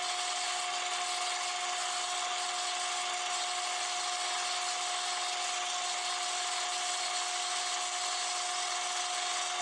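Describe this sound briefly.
Metal lathe running while a twist drill in the tailstock chuck bores into a spinning naval brass gear blank: a steady machining noise with a steady whine.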